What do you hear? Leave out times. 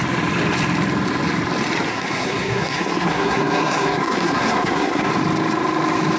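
Small outboard motor running steadily, a constant hum over the wash of water, with wind on the microphone.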